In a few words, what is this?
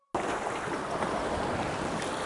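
wind and waves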